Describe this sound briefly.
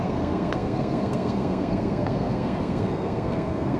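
Steady roar of an Airbus A330-300's jet engines and airflow heard inside the cabin on final approach.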